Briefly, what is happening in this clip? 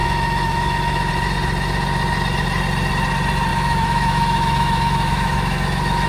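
BMW K1600 GTL's inline six-cylinder engine idling steadily: an even low hum with a constant whine above it.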